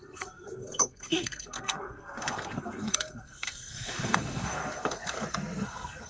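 Spanner clinking on the starter motor's terminal nut while the battery cable is fastened: scattered light metal clicks, with a low steady noise building up in the second half.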